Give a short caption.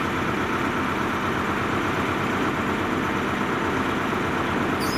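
Diesel engine of a Class 43 HST power car idling steadily at close range.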